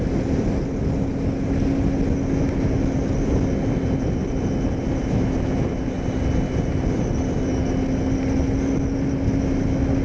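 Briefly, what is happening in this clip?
Kawasaki Ninja 250R parallel-twin engine pulling away.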